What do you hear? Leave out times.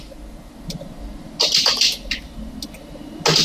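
Computer mouse and keyboard clicks: about ten sharp clicks in irregular clusters, some in quick pairs, over a faint low hum.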